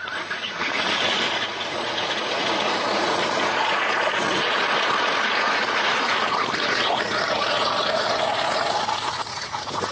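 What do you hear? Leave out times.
A plastic soda bottle full of water beads and liquid crushed under a car tyre.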